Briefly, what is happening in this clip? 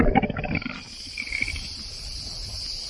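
Muffled water sounds from an action camera held under the sea.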